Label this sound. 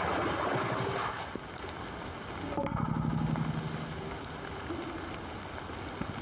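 concrete lid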